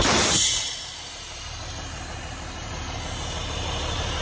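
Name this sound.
truck engine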